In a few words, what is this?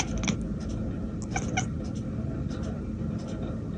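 cat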